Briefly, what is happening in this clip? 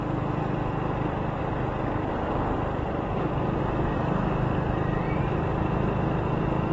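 Honda Wave 125 motorcycle being ridden along a road.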